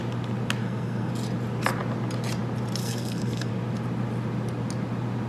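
Light, scattered clicks and taps of pottery tools being handled and set down on a wooden table, one sharper click about one and a half seconds in, over a steady low hum.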